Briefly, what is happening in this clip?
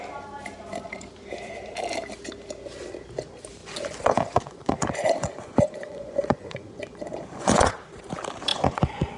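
Close-up gulping and swallowing of water from a glass.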